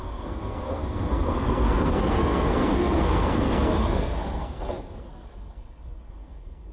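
First TransPennine Express diesel multiple unit running through the station at speed without stopping. Its rumble and rush swell over a couple of seconds, peak as it goes by, and fade away quickly about four and a half seconds in.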